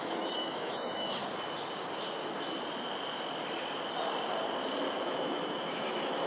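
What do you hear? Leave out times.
An insect calling.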